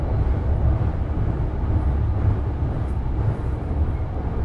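Marine Liner rapid train running across the Seto-Ohashi Bridge, heard from inside the passenger car: a steady low rumble with a fainter hiss above it, easing slightly.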